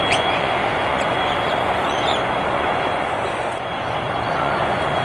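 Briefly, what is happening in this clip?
Steam locomotive standing with a steady hiss and low rumble, a thin steady whine running through it, and short bird chirps now and then.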